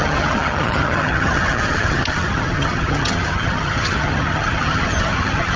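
Steady low rumble of city traffic, with a few faint ticks.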